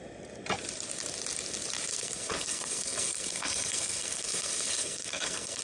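Food sizzling in a hot pan on a propane camp stove, with frequent sharp crackles, under a heap of arugula being turned with a spatula.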